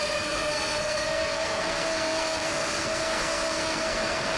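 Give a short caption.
Electric motor and propeller of a small RC plane running hard in flight, heard from a camera on the airframe: a steady whine over a rush of air noise.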